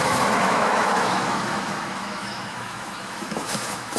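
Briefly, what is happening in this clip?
A vehicle passing by.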